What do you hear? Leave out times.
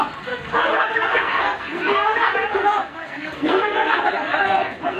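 Several men shouting and yelling over one another during a street fight, a dense tangle of overlapping voices with no clear words.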